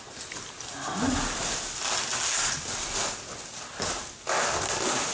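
Small dog sniffing and nosing at treats held in a person's hands, with short bursts of rustling and movement.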